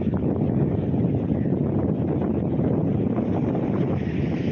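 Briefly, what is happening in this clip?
Sea surf washing and foaming against a rocky shore, with wind buffeting the microphone.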